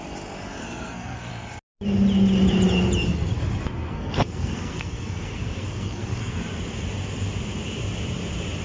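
Road traffic: cars driving by on a multi-lane road. The sound cuts out for a moment about one and a half seconds in, then a nearby vehicle's engine hum is loudest for about a second before steady traffic noise carries on, with a single click a couple of seconds later.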